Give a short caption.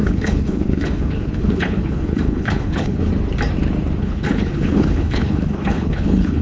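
Kitten purring steadily, close up.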